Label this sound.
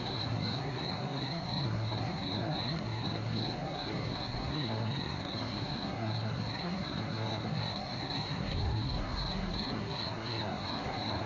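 insects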